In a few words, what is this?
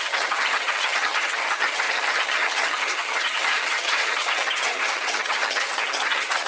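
applause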